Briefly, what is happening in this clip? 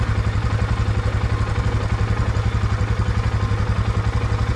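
Royal Enfield Himalayan's 411 cc single-cylinder engine idling steadily, in gear on its stand with the rear wheel and chain turning.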